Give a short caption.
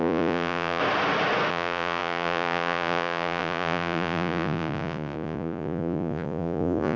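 Professional fireworks display.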